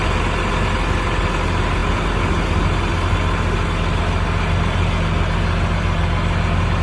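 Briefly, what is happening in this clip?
Case IH STX375 four-wheel-drive tractor's diesel engine idling steadily, an even low hum with no revving.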